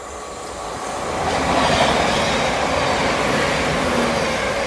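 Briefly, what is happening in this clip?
Electric multiple-unit passenger train approaching and passing at speed.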